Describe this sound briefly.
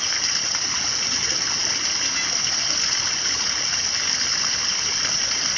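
Steady morning countryside ambience: a trickle of running water under a continuous high-pitched drone, with faint chirps here and there.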